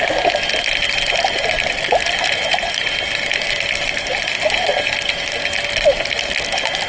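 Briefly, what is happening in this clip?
Underwater water noise heard through a submerged camera: muffled sloshing and gurgling with many small clicks and crackles throughout.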